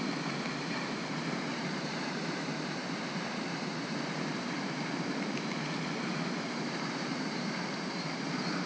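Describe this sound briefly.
Steady outdoor background hiss.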